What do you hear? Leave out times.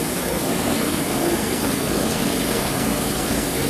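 Wood-Mizer LT35 portable band sawmill running: its engine drives the band blade as it saws lengthwise through a white pine log, a steady mechanical run with a hissing cut. The sound changes abruptly a few times.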